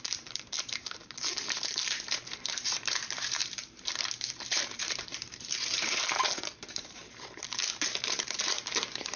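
Plastic wrapper of a 2014-15 Upper Deck Series 1 hockey card pack crinkling and tearing as it is handled and opened by hand. The crackling comes in runs, easing off briefly near the middle and again a little after two-thirds of the way through.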